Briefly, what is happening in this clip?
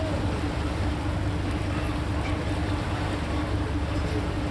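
An engine running steadily: a constant hum over low rumble and a wash of background noise.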